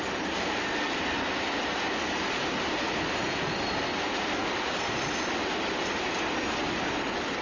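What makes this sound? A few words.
freight train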